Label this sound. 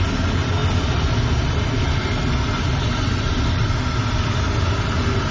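street traffic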